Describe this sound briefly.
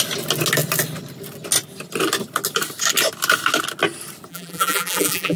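Irregular small clicks, taps and light clatter of objects being handled.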